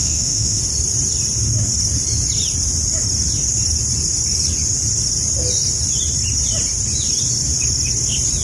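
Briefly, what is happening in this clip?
Jungle bush quail call played back, most likely from the small speaker on the mound.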